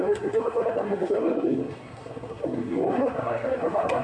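Domestic pigeons cooing, several calls overlapping, with a short lull about two seconds in before the cooing picks up again.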